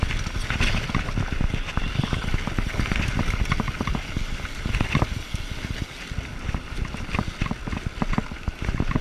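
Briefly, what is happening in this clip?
Mountain bike riding down a dry, stony dirt singletrack: tyre noise on the gravel with a rapid, irregular run of clicks and knocks as the bike rattles over bumps, over a low rumble.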